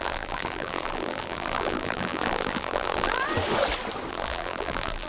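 Riverside ambience: a steady rushing hiss of moving air and water, with faint distant shouts from people in the river.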